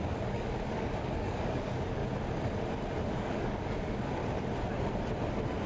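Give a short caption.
Steady rushing cockpit noise of an Airbus A319 descending on approach to land: airflow over the nose and engine sound heard from inside the flight deck, even and unbroken.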